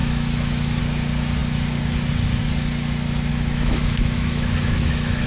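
Steady low hum of running machinery, holding two constant low tones, with one sharp click about four seconds in.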